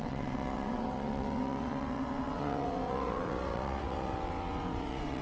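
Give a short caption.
2022 Yamaha R1's crossplane inline-four running through a raw SC-Project exhaust, heard from the rider's seat under way.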